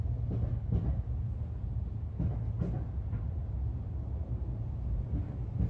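Motorcade vehicles, the presidential limousine and black SUVs, driving past as a steady low rumble, with a few brief louder swells of passing traffic.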